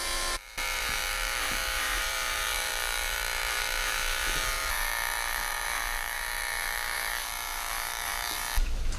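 Wahl electric pet clipper buzzing steadily as it shaves the fur between a cat's paw pads. It breaks off briefly under a second in, its tone shifts slightly about halfway through, and it stops near the end.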